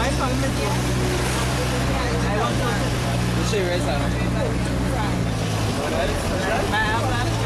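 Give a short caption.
Minibus taxi engine running, heard from inside the passenger cabin.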